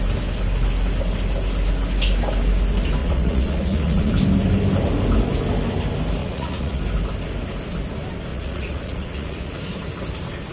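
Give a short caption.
Crickets trilling steadily in a faint, high, even chorus, with a low rumble underneath.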